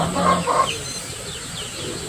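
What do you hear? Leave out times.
Farmyard ambience of many small birds chirping in quick short notes, with chickens clucking now and then.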